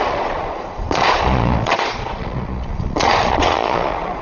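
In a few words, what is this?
pistol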